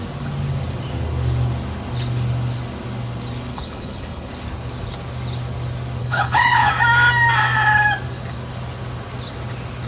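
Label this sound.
rooster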